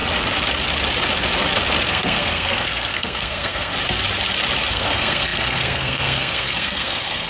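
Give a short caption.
Rain falling on a vehicle, heard from inside.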